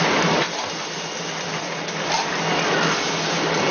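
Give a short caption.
Steady mechanical noise of a facial tissue folding machine and its production line running, with a faint steady whine on top.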